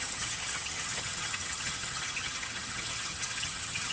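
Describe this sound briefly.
Chicken pieces sizzling steadily as they fry in hot oil, stirred with a wire-mesh skimmer that adds scattered clicks.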